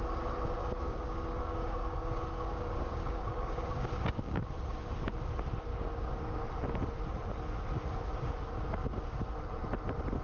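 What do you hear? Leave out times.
Super73 RX electric bike cruising at a steady speed: heavy wind rumble on the microphone over a steady hum from the electric motor and tyres on the asphalt.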